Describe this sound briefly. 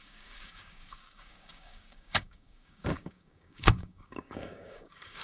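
Rough stones knocking and scraping against one another as they are handled and set into a dry-stone wall: irregular sharp knocks.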